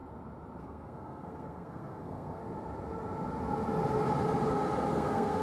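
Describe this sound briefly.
TX Logistik Siemens Vectron (class 193) electric locomotive hauling an intermodal freight train passes close by. The sound grows as it approaches.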